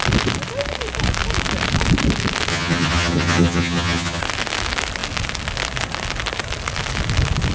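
Narrow-gauge steam locomotive moving slowly toward the platform: a steady crackling hiss with irregular low rumbles.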